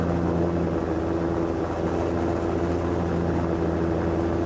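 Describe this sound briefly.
Osprey 2 amphibious seaplane's engine and propeller droning steadily in flight, heard from inside the cockpit.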